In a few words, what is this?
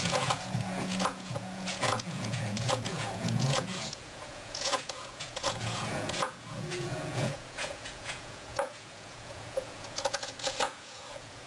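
kitchen utensils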